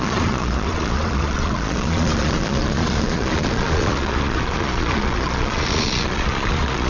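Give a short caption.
A swollen brook rushing steadily, running high like a river, with wind buffeting the microphone.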